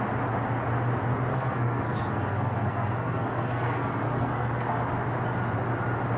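Steady, even jet engine noise from a Boeing 747-8 freighter's four GEnx engines as it climbs away after takeoff, with a few faint bird chirps.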